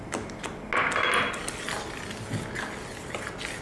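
Kitchen utensils clinking against a steel pan while spices are added to spinach gravy: a sharp knock about a second in, followed by a short scrape, with a few light ticks after.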